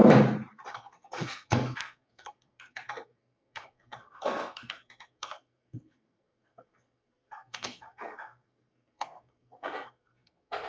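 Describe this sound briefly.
Typing on a computer keyboard.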